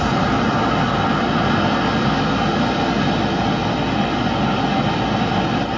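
Montmorency Falls, a steady dense rush of falling water with no break.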